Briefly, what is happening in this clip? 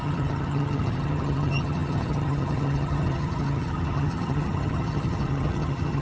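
Steady engine and road noise inside the cab of a vehicle driving along a two-lane road, with a faint high whine that rises and falls.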